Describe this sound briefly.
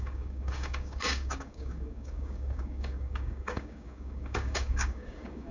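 Sharp clicks and snaps, about seven of them at irregular intervals, as a laptop keyboard is pried loose from the top case's heat-staked plastic rivets while a soldering iron melts them. A low steady hum runs underneath.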